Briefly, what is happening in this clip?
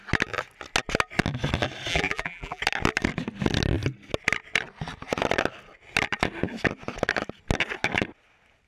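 Water splashing and sloshing in a washing machine drum, heard from a GoPro inside it: a faint steady hum.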